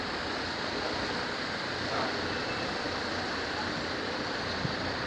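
Steady noise of a car driving slowly in town, heard from inside the car: an even rush of engine, tyre and air noise with no distinct events.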